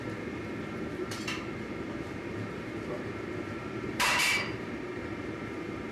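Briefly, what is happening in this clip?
Smiths forging hot steel on an anvil in turn with hand hammers.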